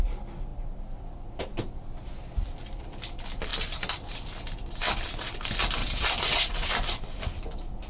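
Plastic wrapper of a Donruss basketball card pack being torn open and crinkled, a dense crackling rustle starting about three and a half seconds in and lasting about three seconds, after a few light handling knocks.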